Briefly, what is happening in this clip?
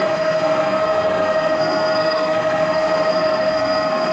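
Helicopter in flight just after lift-off, heard from inside the cabin: a loud, steady engine whine over the drone of the rotor.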